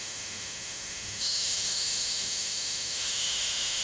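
Chicken pieces sizzling as they go into hot oil and cooked-out curry powder in a pot: a steady frying hiss that turns louder about one and a half seconds in as more pieces are added.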